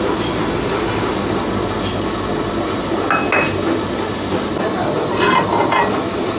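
Metal-on-metal clinks from a lathe chuck key being fitted and worked in the chuck: two sharp ringing clinks about halfway through and a few softer ones near the end. Under them runs a steady hum of the lathe's running belt drive.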